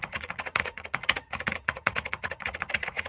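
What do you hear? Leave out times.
Rapid, continuous keyboard typing clicks, with a few brief pauses, as the text is typed out on screen.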